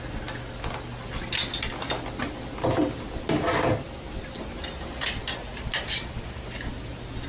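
Light clicks and knocks of a jerky gun's plastic tube and parts being handled, with a few louder knocks about two and a half to three and a half seconds in.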